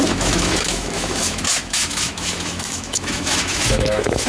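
Clear plastic window-tint film rustling and crackling as it is handled, with scattered sharp clicks.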